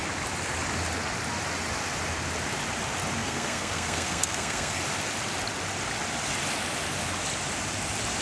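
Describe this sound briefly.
River water rushing over shallow rapids: a steady, even rush.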